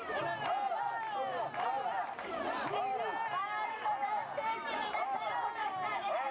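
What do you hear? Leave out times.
Many women's voices chanting and shouting together as they carry a portable shrine (mikoshi), a dense, continuous crowd chant.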